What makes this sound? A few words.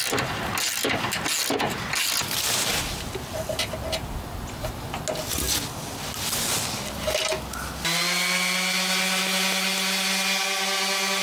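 sander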